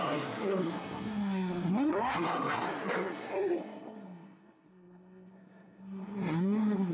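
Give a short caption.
Lamborghini Murciélago V12 with Liberty Walk LB Performance modifications, revved hard again and again, its pitch rising and falling with each blip.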